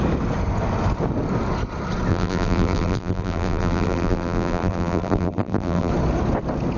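Go-kart's small engine running hard, close to the onboard microphone, with a few short dips in level.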